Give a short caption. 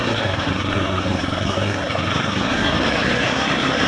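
KTM 525 single-cylinder four-stroke dirt bike engine running at low revs, its pitch rising and falling as the bike picks its way up a rocky track, with occasional knocks from the wheels and suspension over loose rock.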